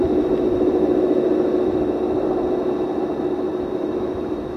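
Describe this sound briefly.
Distant EMD GP38 diesel locomotives working a long hopper train upgrade.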